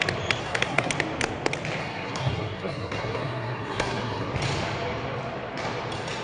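A quick, uneven run of sharp clicks through the first second and a half, and one more about four seconds in, over the steady hum of a large hall.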